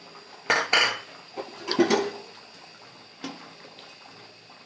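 A spatula stirring chicken in a milky curry sauce in a wide pan, with the sauce sloshing. It knocks and scrapes against the pan in loud strokes about one and two seconds in, and once more, more lightly, about three and a half seconds in.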